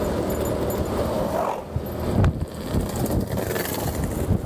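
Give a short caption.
Honda Vario 125 scooter's single-cylinder engine running on the move.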